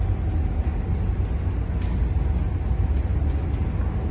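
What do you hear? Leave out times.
Steady low rumble of a ship's machinery heard inside its accommodation, with a faint higher hum on top and a few light ticks.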